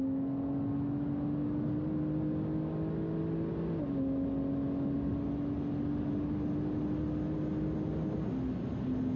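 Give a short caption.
Porsche 991.2 GTS twin-turbo flat-six with bigger turbos, pulling hard in the high gears.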